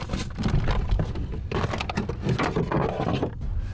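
Rummaging in a crammed cabinet: a run of irregular knocks, clatters and rustles as packed items shift and an electric blender is pulled out.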